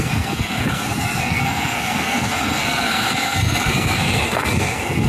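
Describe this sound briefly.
Wind buffeting the microphone in irregular low gusts.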